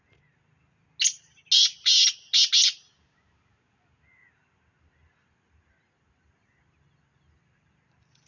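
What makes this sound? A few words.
black francolin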